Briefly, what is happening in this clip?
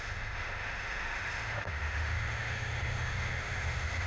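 Small open boat with an outboard motor running at speed through choppy sea: a rough low rumble of wind buffeting the microphone and the engine, with water and spray hissing along the hull.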